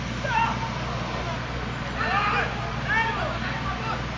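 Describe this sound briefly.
Live pitch-side sound of a football match: short shouts from players and coaches ring out several times over a steady low hum of stadium ambience.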